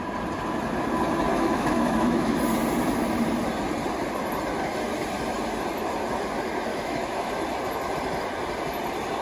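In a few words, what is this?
passenger train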